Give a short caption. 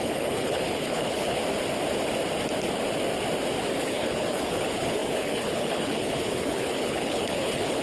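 Shallow mountain river running over stones in riffles: a steady rush of flowing water, with now and then a faint tick.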